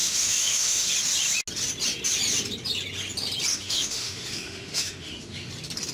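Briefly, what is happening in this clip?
Many small birds chirping together in a dense, high-pitched chatter that thins out and swells again.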